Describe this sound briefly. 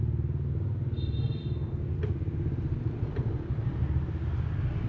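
Motorbike engine running close to the microphone, a steady low rumble with a fast even pulse.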